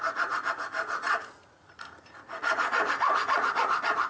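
Coping saw cutting out the waste between dovetail tails in a timber board, with quick, even back-and-forth strokes. It stops for about a second partway through, then resumes.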